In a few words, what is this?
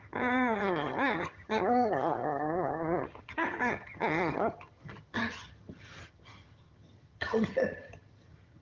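dog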